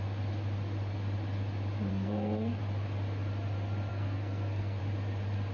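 A steady low hum over a constant background hiss, with one short spoken syllable about two seconds in.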